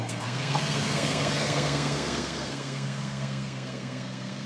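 A steady low engine hum with a slight change in pitch about two seconds in.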